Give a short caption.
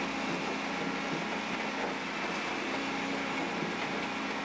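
Badger B-2060-S shredder running steadily while it grinds asphalt: a constant machine drone with a steady hum and hiss.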